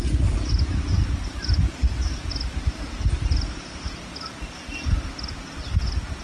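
An insect chirping steadily outdoors, a short high buzzing pulse about twice a second, under irregular low thumps and rumble from the camera being carried.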